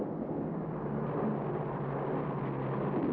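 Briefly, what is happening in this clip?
Continuous rumbling din of bombardment explosions, with no single blast standing out.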